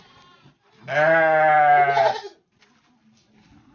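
A goat bleating: one loud, long call of about a second and a half, starting about a second in, with a fainter call just before it.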